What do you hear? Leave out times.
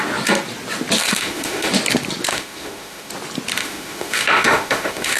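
A dog mouthing and pulling at a heart-shaped cardboard chocolate box, the box and its wrapping crinkling and rustling in irregular bursts.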